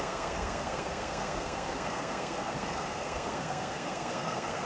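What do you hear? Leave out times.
Mountain stream running strong: a steady, even rush of flowing water.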